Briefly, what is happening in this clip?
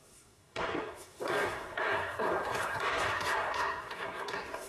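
Turned steel machinist's jack parts handled on a wooden workbench: a series of knocks of steel set down on wood and clinks of metal against metal.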